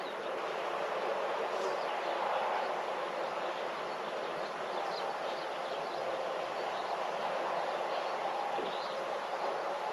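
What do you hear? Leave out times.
Outdoor garden ambience on a spring morning: a steady, even background hush with faint bird calls now and then.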